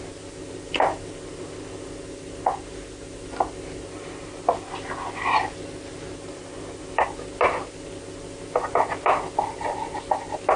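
Large kitchen knife cutting lengthwise through a rolled, filled yeast dough on a stone countertop. The blade clicks and taps on the stone now and then, sparse at first and coming quicker over the last few seconds.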